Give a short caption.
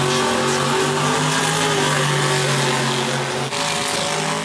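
Loud drag-racing engines revving hard during burnouts at the line.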